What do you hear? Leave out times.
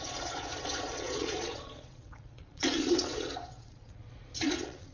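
Toilet flushing.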